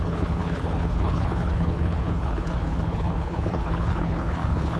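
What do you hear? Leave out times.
A steady engine drone: a constant low rumble with a held hum above it that does not change.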